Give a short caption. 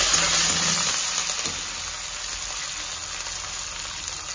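Tempering for curd rice (mustard seeds, green chillies, ginger, cashews and curry leaves) sizzling in hot oil in a steel wok.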